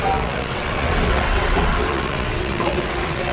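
Busy street-market background: a steady low rumble with indistinct voices.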